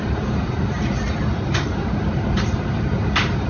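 Steady low kitchen rumble, with three short, light clicks about one and a half, two and a half and three seconds in.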